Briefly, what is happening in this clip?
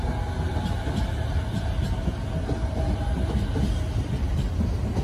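JR 209 series electric commuter train pulling away from the platform and accelerating. Its motor whine climbs in pitch and the train grows steadily louder as the cars roll past, with the wheels clicking over the rail joints.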